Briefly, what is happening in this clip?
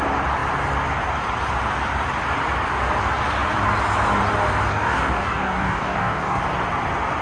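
Steady outdoor background noise with a low rumble underneath, as of distant traffic and air moving over the microphone; no single event stands out.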